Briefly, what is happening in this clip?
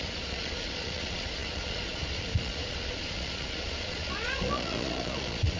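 Outdoor evening ambience with a steady high-pitched hum, a few short rising-and-falling calls from distant voices, and several sharp knocks on the microphone.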